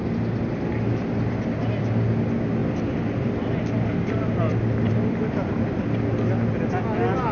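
Railway station platform ambience: a steady low hum with faint distant voices, which become clearer near the end, and a few light clicks.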